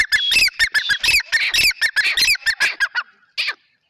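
Grey francolin calling close by: a fast run of short, sharp calls, about five a second, that breaks off about two and a half seconds in, followed by two separate single calls.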